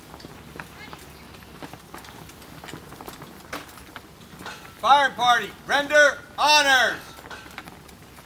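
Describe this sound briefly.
Mostly quiet open air with faint distant calls.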